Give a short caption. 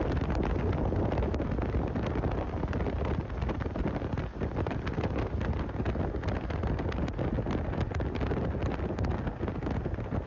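Steady wind rush buffeting the microphone of a camera held outside a Mahindra Bolero's window at highway speed, with tyre and road noise beneath.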